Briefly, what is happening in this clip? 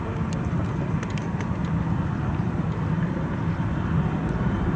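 Airbus A320-family airliner's jet engines at taxi idle, heard from a distance as a steady low rumble, with a few faint ticks.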